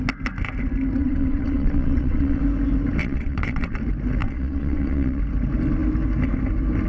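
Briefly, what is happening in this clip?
Electric scooter riding on asphalt: a steady motor whine that drifts slightly up and down in pitch with speed, over a dense tyre rumble, with scattered sharp knocks from the ride.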